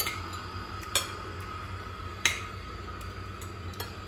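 Forks and spoons clinking against ceramic plates while eating: a handful of sharp clinks, the loudest about two and a half seconds in, over a faint steady high tone.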